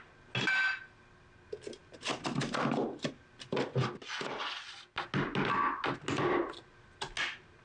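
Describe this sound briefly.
Electric mini chopper running in four long pulses with short pauses between, blending crumbly tart-crust mixture into a dough. Before and after the pulses come knocks and clinks as the bowl, lid and motor unit are handled.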